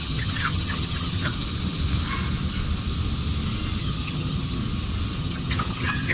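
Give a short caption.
Steady chorus of crickets over a low steady rumble.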